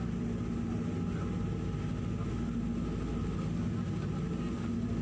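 A ship's engines droning steadily while under way: a low, even hum made of several steady tones over a rushing noise.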